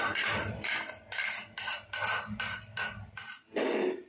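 A spoon scraping thick yogurt out of a small bowl into a glass bowl, in short, quick strokes about two or three a second, with a longer, louder scrape near the end.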